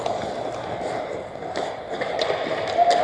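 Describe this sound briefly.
Ice hockey skates scraping and carving on the ice.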